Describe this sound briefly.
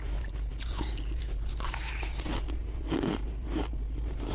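Close-miked crunching of crumbly freezer frost ice being bitten and chewed: a dense, unbroken run of small crisp crunches.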